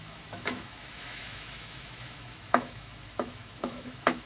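A spatula stirring braising banana blossom in a large metal wok, knocking and scraping against the pan about five times in quick succession in the second half, over a low steady hum.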